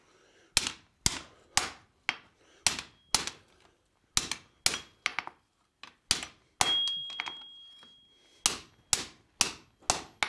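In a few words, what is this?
hammer on anvil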